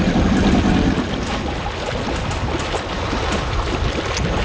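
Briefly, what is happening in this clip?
Water splashing and churning as Nile crocodiles thrash and fight in shallow river water: a steady rush of water with many short splashes and slaps.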